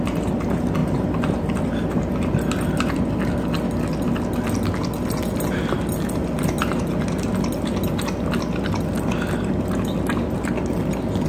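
A dog licking and chewing soft frosted cake: a continuous run of small, irregular wet clicks and smacks from tongue and mouth.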